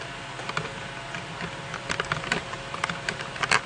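Handling noise: scattered light clicks and knocks as the camera is repositioned and the battery charger is handled, growing busier near the end. A steady fan hum runs underneath.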